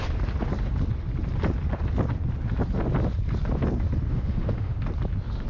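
Wind buffeting the microphone in a steady low rumble, with frequent short knocks and rattles from a mountain bike riding over rough, rocky trail.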